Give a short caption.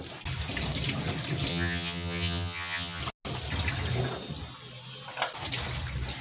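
Tap water running steadily into a stainless-steel kitchen sink while hands rinse seafood under the stream.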